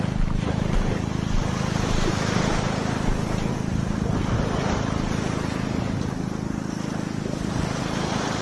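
Wind noise on the microphone over small waves washing onto a sandy shore, the wash swelling and fading every few seconds.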